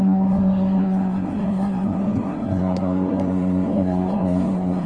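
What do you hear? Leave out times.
STH-10 six-horn siren sounding a steady low tone with many overtones, its pitch sinking slowly and evenly while the loudness holds.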